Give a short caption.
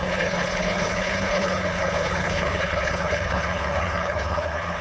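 Blade drone's electric motors and propellers humming steadily, heard from the GoPro on board.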